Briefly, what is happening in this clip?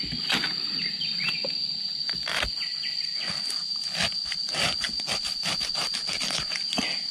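A steady high-pitched insect drone.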